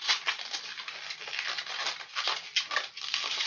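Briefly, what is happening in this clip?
Long latex modelling balloon squeaking and rubbing in the hands as it is twisted into a balloon dog, an irregular string of squeaks with a couple of short pauses.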